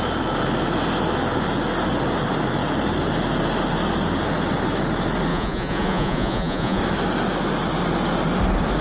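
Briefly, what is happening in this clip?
Handheld gas torch flame jet blowing steadily.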